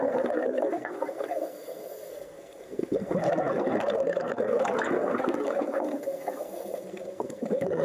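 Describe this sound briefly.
Scuba diver's exhaled bubbles from a regulator, heard underwater.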